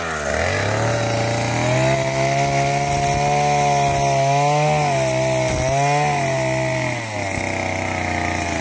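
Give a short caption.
Two-stroke chainsaw revving and dipping in pitch as it cuts through firewood logs.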